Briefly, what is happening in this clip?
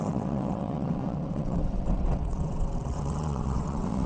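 5.3-litre LS V8 in a BMW E36, breathing through homemade tri-Y-style headers, accelerating hard with the pitch climbing and dropping at each gear change.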